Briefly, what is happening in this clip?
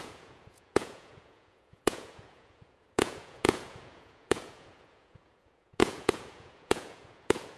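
Aerial fireworks bursting in quick succession.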